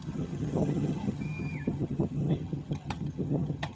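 Outdoor ambience at a football pitch: a low, uneven rumble with a few sharp knocks in the second half and one brief high tone partway through.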